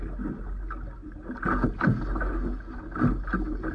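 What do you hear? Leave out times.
Waves slapping and knocking irregularly against the hull of a Robalo 24 boat, over a steady low wind rumble on the microphone.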